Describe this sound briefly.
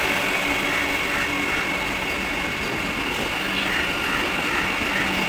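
Vande Bharat Express electric multiple unit pulling out of the platform, its coaches rolling past with a steady running noise, an even high whine and a low hum.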